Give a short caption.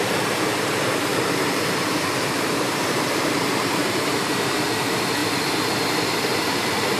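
Fuel-injected 350 small-block V8 idling steadily, heard close up over the open engine bay.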